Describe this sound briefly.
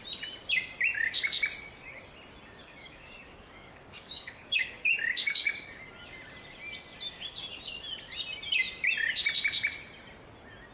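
Songbirds singing.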